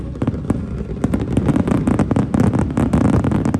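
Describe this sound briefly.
A dense barrage of aerial fireworks.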